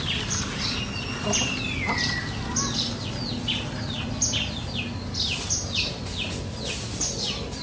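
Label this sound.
bird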